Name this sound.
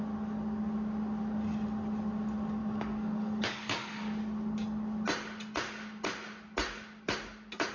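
welder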